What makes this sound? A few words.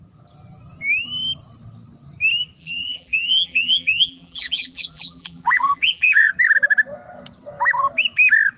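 songbird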